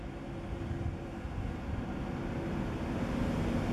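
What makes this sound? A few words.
vehicle engine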